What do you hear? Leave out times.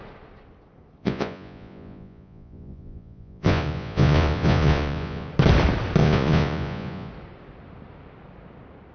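Daytime fireworks display: aerial shells bursting in sharp bangs, each trailing off in an echo. A few single bangs.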